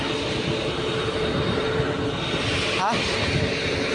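Steady outdoor background noise with a faint constant hum. A man says a single word about three seconds in.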